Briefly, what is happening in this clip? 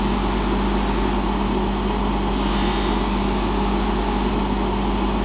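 Bench polishing motor running steadily with a buffing wheel, a silver watch case held against the wheel. Two brighter hissing spells come and go as the case is worked on the wheel.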